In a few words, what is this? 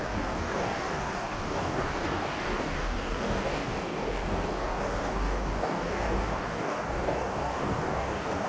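river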